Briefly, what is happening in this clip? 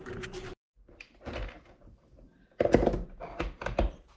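Chain-type geode cracker being worked by hand: a run of metal clunks and knocks as the chain and lever close on a geode.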